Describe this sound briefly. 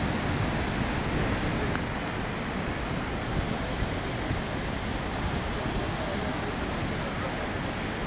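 Steady, loud roar of the Devil's Throat cascade of Iguaçu Falls, a massive volume of water plunging into the gorge.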